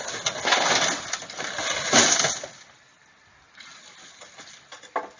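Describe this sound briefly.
Mud and stones from a well dig tipped out of a metal basket into a steel tractor trailer.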